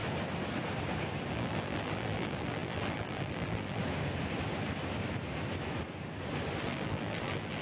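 Loaded freight wagons rolling across a steel truss railway bridge, making a steady, loud rumble as the tail of the train passes.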